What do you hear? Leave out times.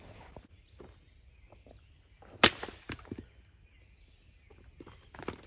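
Axe blows splitting wood rounds on the ground: a few sharp chops.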